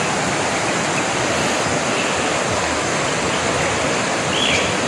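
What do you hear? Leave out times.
Steady, even rushing outdoor noise with a few faint high chirps.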